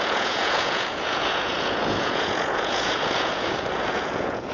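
Ground spinner firework (chakri) spinning and throwing sparks, with a steady, loud hissing whoosh that sags only briefly a few times.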